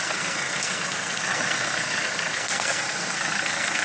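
Land Rover Defender engine running steadily at low revs as the 4x4 crawls down a rocky off-road track, with a couple of brief sharp clicks about two and a half seconds in.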